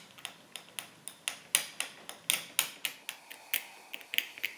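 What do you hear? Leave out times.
Small blade scraping wax residue off the surface of an oil painting on canvas.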